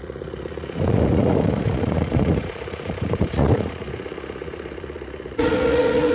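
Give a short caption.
Engine-driven snowblower attachment running with a steady mechanical hum.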